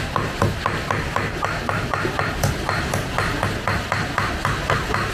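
Cleaver chopping and mincing water snake meat with lemongrass on a round wooden chopping board, in a steady rhythm of about four strokes a second.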